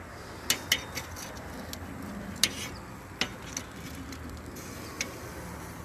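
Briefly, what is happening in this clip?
Metal tongs clicking against the grate of a charcoal kettle grill as chicken pieces are turned over.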